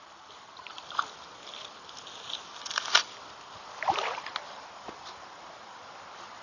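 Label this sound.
cow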